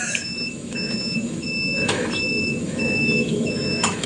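Cricket RX5 electric golf cart's reverse warning beeper sounding as the cart backs up: a high, evenly repeating beep, about two a second, over a low rumble.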